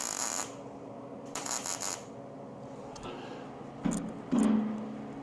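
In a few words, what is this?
welder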